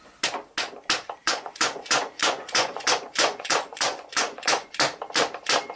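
A screwdriver fastening a new front sight onto an air rifle's barrel, giving a steady train of sharp clicks, about three a second.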